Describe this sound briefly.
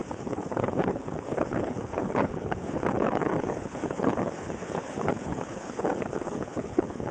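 Strong wind buffeting the microphone in irregular gusts, over the rushing wash of the sea.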